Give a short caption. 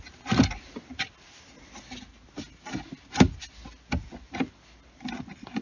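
Plastic centre-console trim and storage tray of a Jaguar X-Type being fitted back into place by hand: scattered clicks and knocks with plastic rubbing on plastic, a few louder knocks among them.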